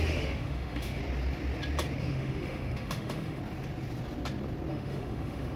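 Single sharp metallic clicks, about one a second at uneven spacing, as a hand tool works the bolts of a beadlock wheel's clamp ring, over a steady low machine hum. A short hiss sounds in the first half-second.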